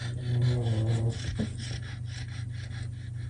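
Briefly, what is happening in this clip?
Boston Terrier puppies at play.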